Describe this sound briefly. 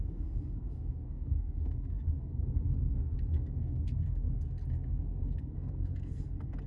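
Steady low rumble of a car driving, heard from inside the cabin: tyre and engine noise, with a few light clicks and ticks on top.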